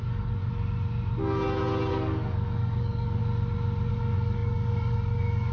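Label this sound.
train horn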